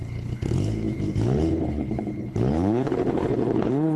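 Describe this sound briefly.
Volkswagen Golf engines and exhausts revving and accelerating. A few rev blips come first.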